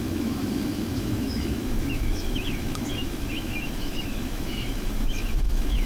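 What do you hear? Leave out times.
Wind buffeting the microphone in gusts, with small birds chirping and calling throughout.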